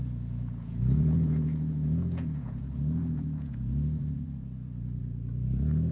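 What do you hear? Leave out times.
Toyota FJ Cruiser's 4.0-litre V6 climbing a steep rutted dirt track under load, the revs rising and falling in repeated throttle surges.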